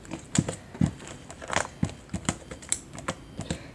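Purple butter slime being poked, pressed and pulled apart with the fingers, making a string of irregular soft clicks and small sticky pops. The slime is soft and sticky, which she puts down to the lamp melting it.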